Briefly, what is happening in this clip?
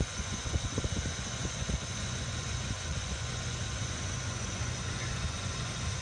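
A 2001 Land Rover Discovery II's 4.0-litre V8 petrol engine idling steadily, with a constant high-pitched whine above the engine note; the engine is suspected of a vacuum leak.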